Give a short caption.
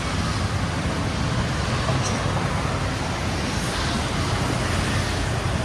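Busy city street: a steady rumble of road traffic.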